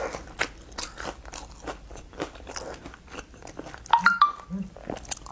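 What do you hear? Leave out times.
Close-up eating sounds of a person biting into and chewing a thick fried cookie, with irregular crunches throughout.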